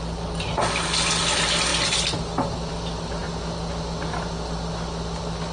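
Kitchen tap run briefly: a knock about half a second in, about a second and a half of running water, then a click as it goes off.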